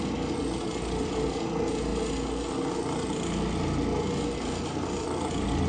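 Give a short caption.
Oreck Orbiter orbital floor machine running steadily, its pad scrubbing across carpet, with an even mechanical hum throughout.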